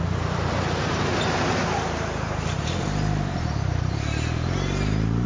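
Mitsubishi Lancer Evolution's turbocharged two-litre four-cylinder engine running at low revs as the car rolls past, then revving up as it accelerates away, its pitch rising from about halfway through.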